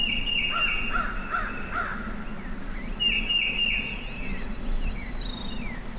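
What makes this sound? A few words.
wild turkey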